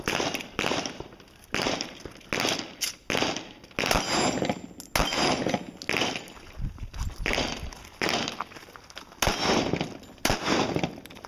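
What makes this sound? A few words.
handgun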